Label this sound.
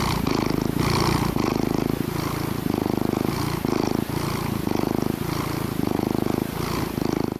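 cat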